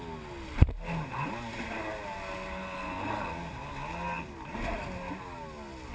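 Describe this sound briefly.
Jet ski engine running steadily.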